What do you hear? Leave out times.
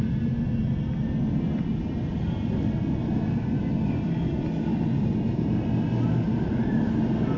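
Manchester Metrolink tram heard from inside the passenger saloon, pulling away and running along the track: a steady rumble of wheels on rail and running gear.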